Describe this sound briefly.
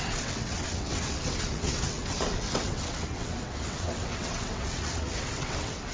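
A duster rubbing over a chalkboard as writing is wiped off, in quick repeated strokes.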